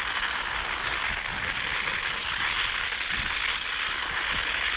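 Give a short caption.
Wind buffeting the microphone outdoors in winter.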